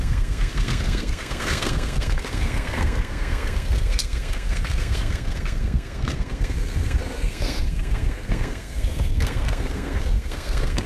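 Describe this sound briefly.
Wind buffeting the mountain biker's chest-mounted GoPro during a fast descent, with the mountain bike's tyres rolling over a dirt and leaf-litter trail and scattered clicks and rattles from the bike over bumps.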